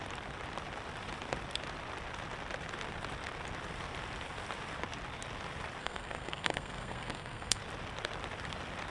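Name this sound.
rain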